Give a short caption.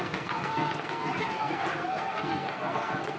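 Many voices shouting and yelling at once, with drawn-out cries overlapping each other throughout. This is the din of re-enactors during a pike-and-musket battle melee.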